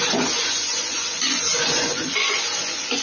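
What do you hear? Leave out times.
Metal spoon stirring fresh fenugreek leaves into the vegetables in an aluminium pressure cooker, with repeated scrapes and clicks of the spoon against the pot over a steady sizzle from the hot pan.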